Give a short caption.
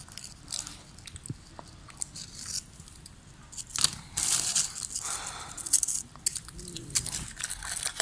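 Lay's potato chips being bitten and chewed close to the microphone: repeated bouts of crisp, crackling crunches with short quieter pauses between mouthfuls.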